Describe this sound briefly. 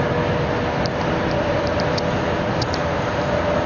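Steady engine and road noise from a large vehicle driving along a road.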